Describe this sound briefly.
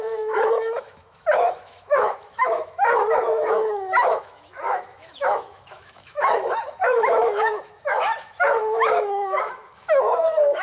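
A pack of hounds baying and barking over one another without a break, a mix of long drawn-out bawls and short chop barks: the baying of dogs that have treed their quarry.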